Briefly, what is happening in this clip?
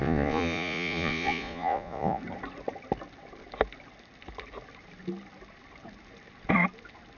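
Scuba diver's breathing through a regulator underwater.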